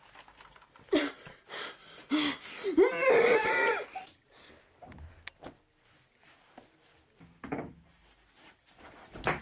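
People laughing in short bursts in a small room, with a few scattered knocks and brief vocal sounds later on.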